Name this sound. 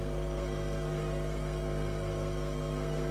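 mains hum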